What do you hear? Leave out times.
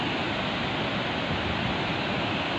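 Floodwater gushing through the open crest gates of the Kabini dam spillway: a steady, loud rush of falling water, with a few louder low gusts of wind on the microphone.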